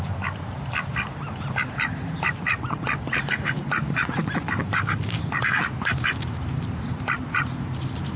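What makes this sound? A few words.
duck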